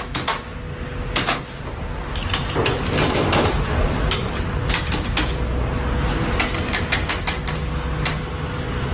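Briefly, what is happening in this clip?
Typing on a computer keyboard: an irregular clatter of key clicks, with a faint steady hum underneath.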